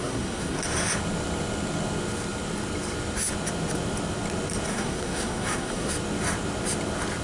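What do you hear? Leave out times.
Craft knife blade cutting along a line in a styrofoam ball: short, irregular scratchy squeaks and scrapes, over a steady faint hum.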